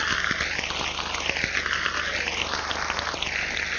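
A steady rushing hiss that sweeps up and down in pitch about every two seconds, a flanger-like whoosh.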